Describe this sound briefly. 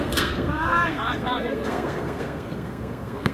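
Outdoor youth soccer match: voices of players and spectators calling out across the field.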